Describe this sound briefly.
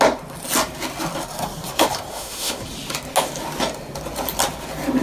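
A cardboard LEGO set box handled and opened on a tabletop.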